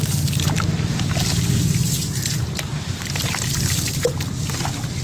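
Hands sloshing and squelching through an over-wet sand-cement slurry in a basin, with drips and splashes as handfuls are lifted and dropped back. A sharp splat comes a little before three seconds in, and a louder one just past four seconds.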